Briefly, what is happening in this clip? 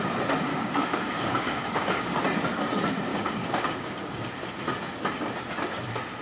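A train running past on jointed track.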